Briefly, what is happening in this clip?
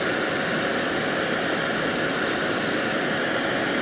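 Soldering exhaust fan running steadily: an even rushing noise with a faint steady hum in it.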